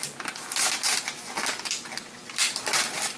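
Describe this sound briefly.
Crinkling and rustling of a kite's sail and tails being handled, in irregular bursts.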